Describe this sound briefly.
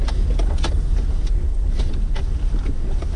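Fourth-generation Toyota 4Runner with its 4.7-litre V8 driving on an off-road trail: a steady low rumble.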